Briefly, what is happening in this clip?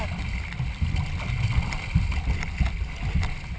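Wind rumbling unevenly on the microphone over water noise from a boat on the water.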